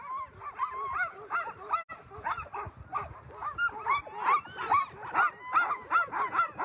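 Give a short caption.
A team of Alaskan husky sled dogs barking and yelping all at once in a continuous din: dogs in harness eager to run, straining to be released at a race start.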